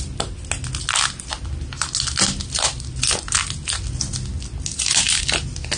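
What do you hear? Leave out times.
Plastic wrapper of an ice cream bar crinkling and tearing as it is peeled off, in irregular clusters of sharp crackles with short pauses.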